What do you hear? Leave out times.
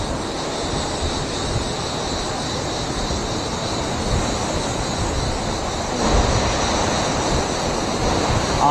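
Steady rush of the flowing stream.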